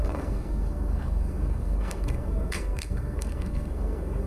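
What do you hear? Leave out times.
Crisp fuchka (pani puri) shells being cracked, bitten and chewed close to the microphone, with scattered sharp crunches.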